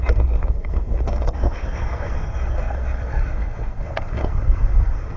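Water lapping and splashing over a steady low rumble, with scattered short clicks; the sharpest click comes a little past the middle.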